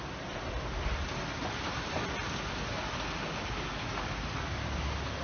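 Rain falling steadily, an even hiss.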